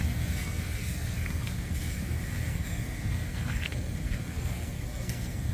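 Water sloshing and dripping in a plastic bowl as soaked ears of corn in their husks are lifted and handled, over a steady low rumble and hiss.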